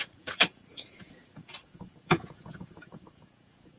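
A large sheet of lined notebook paper being flipped over and smoothed flat on a table: a few brief rustles and taps, about half a second in and again past two seconds, with very quiet gaps between.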